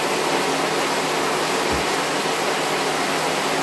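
Steady sizzling hiss of a frying pan of onions and peppers cooking down in stock on the hob.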